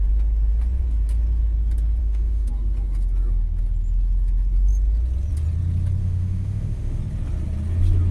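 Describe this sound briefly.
1965 Chevrolet dually pickup's engine running as the truck drives over a rough dirt track, heard from inside the cab.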